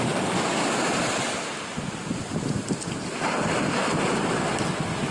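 Sea surf washing up the beach, swelling twice, with wind buffeting the microphone.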